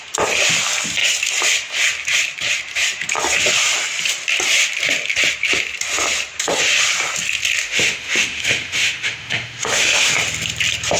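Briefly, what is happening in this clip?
Metal spoon stirring and scraping a dry, crumbly mixture of roasted sesame seeds and grains around a stainless steel bowl: continuous gritty rasping broken by frequent clinks of the spoon against the bowl.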